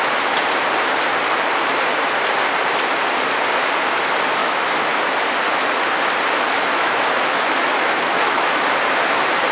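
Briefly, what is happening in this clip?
Steady rain falling on a sago-palm-leaf thatch roof: an even hiss with faint scattered drop ticks, slowly getting a little louder.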